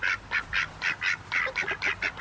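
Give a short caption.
Ducks calling among a flock of chickens.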